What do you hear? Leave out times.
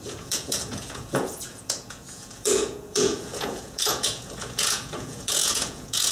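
Torque wrench ratcheting in many short, quick strokes as wheel lug nuts are tightened to 80 foot-pounds, with brief pauses between nuts.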